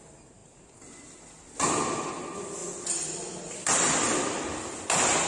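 Badminton rackets striking a shuttlecock in a rally: four sharp hits, the first about one and a half seconds in, each ringing on in the echo of a large hall.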